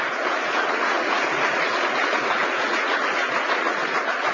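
Audience applause: many hands clapping in a steady, even patter.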